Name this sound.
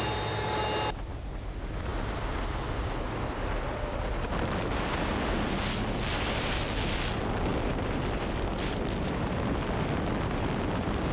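wind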